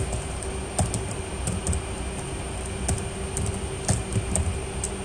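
Computer keyboard being typed, irregular separate key clicks, with one louder keystroke near the end.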